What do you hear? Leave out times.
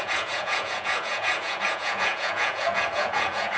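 Hand file rasping along a steel machete blade, cutting the bevel by hand.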